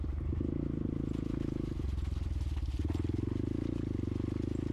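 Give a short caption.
Dual-sport motorcycle engine running under way on a muddy dirt trail, recorded from a mount on the bike.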